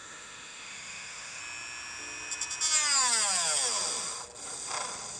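Dremel rotary tool with a cut-off wheel running at high speed in a steady whine, its pitch falling sharply about three seconds in as the wheel is set against the plastic cowl piece to trim it.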